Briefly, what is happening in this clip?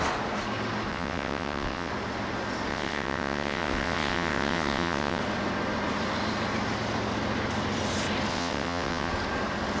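A train running along the track: steady noise of steel wheels on rail.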